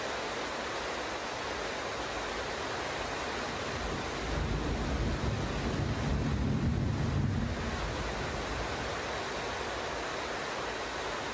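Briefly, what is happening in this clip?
Heavy tropical rain pouring steadily, a dense even hiss.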